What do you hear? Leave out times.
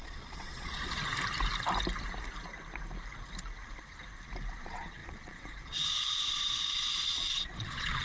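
Scuba diver breathing through a regulator underwater.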